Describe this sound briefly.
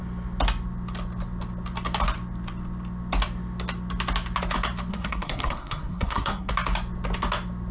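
Typing on a computer keyboard: several bursts of quick key clicks with short pauses between them, over a steady low hum.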